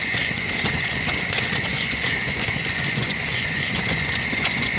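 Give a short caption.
Crickets singing steadily.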